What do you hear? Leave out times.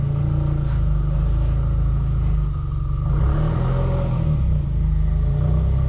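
Subaru WRX's turbocharged 2.0-litre flat-four running through an axle-back muffler delete, a steady low exhaust note as the car reverses slowly toward the microphone. Three brief throttle blips rise and fall in pitch.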